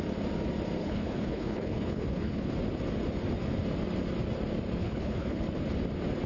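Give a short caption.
Go-kart engine running hard under the driver, heard close from the kart's own onboard camera.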